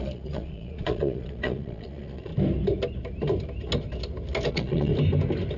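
Irregular clicks and knocks from a race car's brake pedal and its linkage as the driver's boot presses and works it, heard close up, over a low steady hum. The knocks come thickest about four and a half seconds in.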